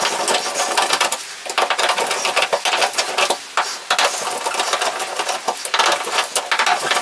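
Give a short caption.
A hand screwdriver turning the screws that hold a new thermostatic shower cartridge to its valve body, drawing the cartridge back into place. It makes irregular small metal clicks and light scraping.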